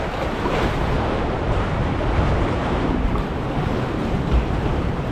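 Sea water sloshing and washing against the rock inside a sea cave, a steady surge of noise, with wind rumbling on the microphone.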